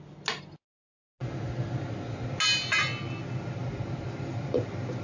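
Two sharp, ringing clinks of kitchenware against each other, less than half a second apart, over a steady low kitchen hum. The sound drops out completely for about half a second near the start, at an edit cut.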